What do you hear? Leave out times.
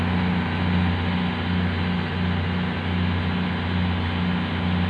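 A boat's engine running steadily, with an even, regular low throb.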